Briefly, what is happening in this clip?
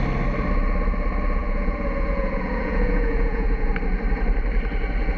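Motorcycle engine running at a steady cruising speed, heard from the bike itself.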